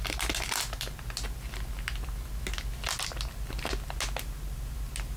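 Clear plastic packaging bag crinkling as a squishy is handled and squeezed inside it. Irregular sharp crackles, thickest about half a second in and again about three seconds in.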